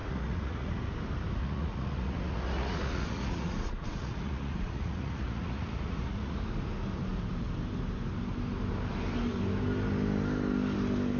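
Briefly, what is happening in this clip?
Motor scooter engine running amid passing city road traffic, a steady mixed rumble of engines and tyres.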